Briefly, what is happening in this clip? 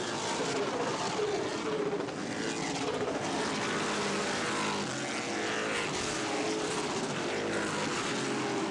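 A pack of short-track race trucks running at racing speed on an oval, their engines loud and continuous, the pitch rising and falling as they lift for the turns and accelerate out.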